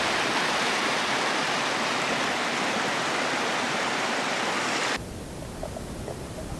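Mountain stream water rushing over rocks, a steady hiss of running water. About four and a half seconds in it cuts off abruptly to a quieter, muffled rumble with faint clicks, the sound of a camera underwater.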